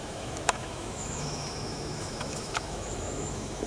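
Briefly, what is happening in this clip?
A camcorder's zoom motor whirring in short spurts as the lens zooms in, a thin high whine over a low hum, with a couple of small handling clicks over faint outdoor background noise.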